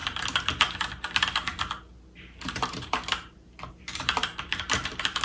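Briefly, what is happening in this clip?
Typing on a Keychron K2 mechanical keyboard with Gateron Brown tactile switches: a fast, continuous clatter of key presses, broken by a few short pauses.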